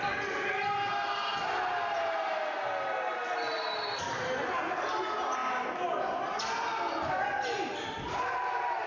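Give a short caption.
Basketball being dribbled and bouncing on a court, with players' and spectators' voices and shouts around it, echoing in a gym for most of the clip. The sound changes abruptly a couple of times where clips are cut together.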